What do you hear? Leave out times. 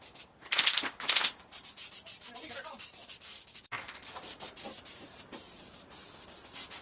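Aerosol can of VHT engine enamel hissing as paint is sprayed onto an alloy wheel, with several short, louder bursts along the way.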